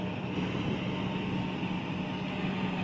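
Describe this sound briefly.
GE U40 (GEU40 class) diesel-electric locomotive standing with its engine idling: a steady engine hum with a few held tones over an even rush of fan and blower noise.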